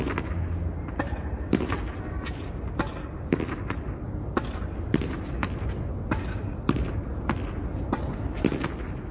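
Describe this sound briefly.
A ball being hit against a wall again and again in a steady rally.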